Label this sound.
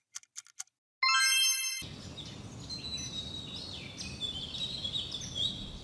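countdown timer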